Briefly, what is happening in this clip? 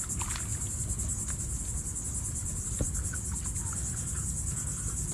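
A steady, high-pitched insect chorus with a fast, even pulse, with a low rumble underneath.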